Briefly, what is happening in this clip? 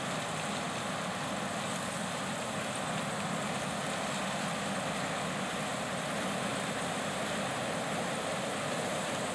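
New Holland CR8090 combine harvesting corn, its engine and threshing machinery running steadily.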